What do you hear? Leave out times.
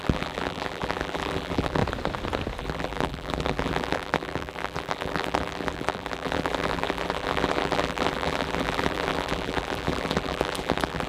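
Heavy, steady rain falling.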